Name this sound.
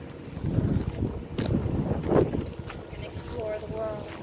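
wind noise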